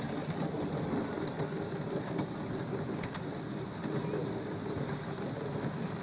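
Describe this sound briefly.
Miniature railway train rolling along the track, a steady rumbling clatter of its wheels on the rails with scattered clicks.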